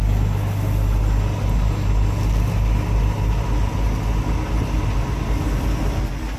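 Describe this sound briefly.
Semi truck's diesel engine running, heard from inside the cab as it rolls slowly: a loud, steady low drone.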